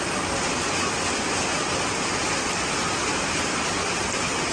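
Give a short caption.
Steady rain falling onto wet ground and puddles, a constant even rush of water.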